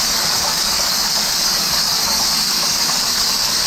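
Battered crappie fillets deep-frying in hot grease in pans on the stove, sizzling steadily with no break.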